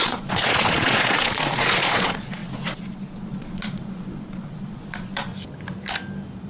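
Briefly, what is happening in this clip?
Camera packaging being unboxed.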